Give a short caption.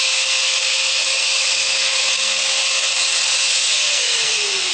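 Several corded power tools running at once: a heat gun and a hair dryer blowing with a steady hiss, under the whine of an electric drill and an angle grinder.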